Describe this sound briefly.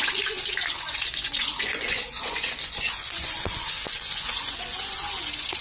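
Hot oil sizzling and crackling steadily in an iron kadai as sliced onion is fried and stirred with a metal spatula.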